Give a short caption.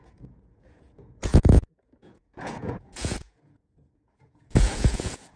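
Steel-headed hammer tapping a round steel plug plate into the sheet-metal corner of a 1967 Chevy C10 cab, over the old fuel-filler hole, in runs of quick blows with pauses between.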